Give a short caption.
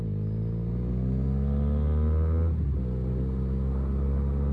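QJMotor SRK 400 motorcycle engine and exhaust while riding.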